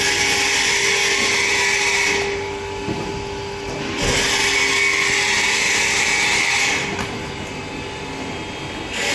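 A power tool running in three bursts of about three seconds each, with short pauses between: a hissing, whirring noise. A faint steady hum runs underneath.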